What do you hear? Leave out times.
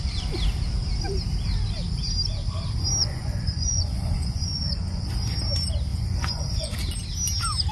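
Dogs scuffling.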